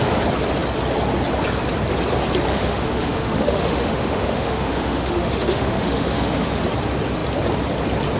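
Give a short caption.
Steady rush of moving water: the wash of a passing container ship's bow wave and wake on the river.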